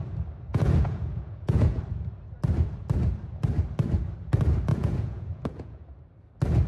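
Daylight fireworks shells bursting overhead as loud bangs, one or two a second, each followed by a rolling rumble. The bangs thin out to a lull about five and a half seconds in, then a quick run of bangs starts near the end.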